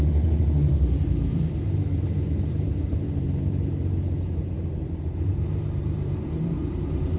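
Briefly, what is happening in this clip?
Mercedes-Benz Citaro O530 bus diesel engine heard from inside the cabin, pulling hard under acceleration. Its pitch steps as the ZF automatic gearbox changes gear, and a faint high whine rises alongside.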